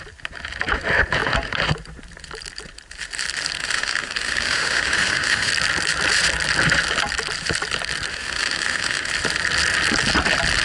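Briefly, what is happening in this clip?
Rushing hiss of deep powder snow sliding and spraying under a rider carving down a steep slope, mixed with air rushing over a close-up action-camera microphone. It swells and fades with the turns.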